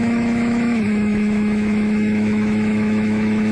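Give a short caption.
Small sport motorcycle's engine at high revs under hard acceleration.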